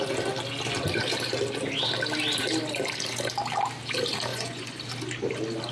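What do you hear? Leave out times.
Water pouring from a plastic jerry can in a steady stream and splashing into the liquid already in a cooler, with irregular bubbling.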